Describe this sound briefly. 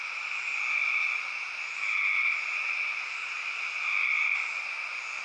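Night chorus of frogs trilling: a steady high trill.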